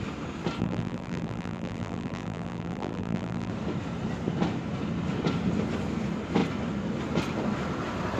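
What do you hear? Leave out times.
Passenger coaches of a train rolling past close by, with a steady rumble and wheels clicking over the rail joints.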